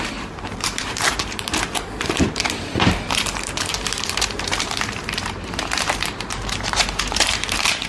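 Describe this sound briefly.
Foil-backed sheets of rubber bicycle puncture patches being handled, crinkling and crackling irregularly.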